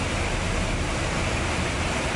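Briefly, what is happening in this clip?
Steady rush of churning wake water and wind aboard a moving ferry, over a low drone from the ship's engines.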